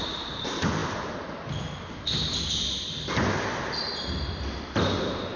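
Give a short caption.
Squash rally: the ball is struck by rackets and hits the walls in a string of sharp impacts, while sneakers squeak briefly and often on the wooden court floor.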